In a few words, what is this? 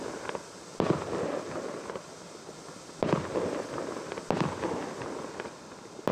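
fireworks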